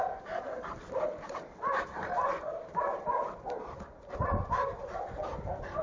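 Dogs barking in a rapid, continuous run of short barks, several a second, with a dull thump about two-thirds of the way through.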